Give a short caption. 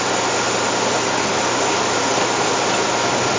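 Steady hiss with a faint hum, like a fan or air conditioning running in the background.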